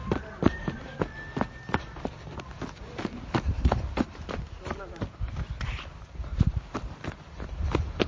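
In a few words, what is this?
footsteps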